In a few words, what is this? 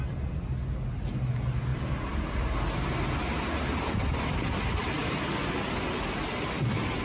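traffic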